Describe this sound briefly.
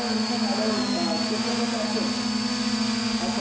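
Multirotor drone's motors and propellers running steadily, heard from the drone's own camera.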